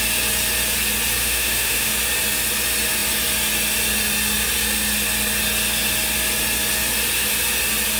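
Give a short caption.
Thermwood CNC router spindle running steadily as it machines a block, a constant loud hiss with a steady hum beneath it.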